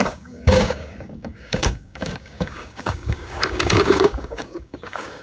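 A wooden coop door being pushed shut, with a heavy knock about half a second in and a sharper knock a second later, then footsteps scuffing over grit and paving.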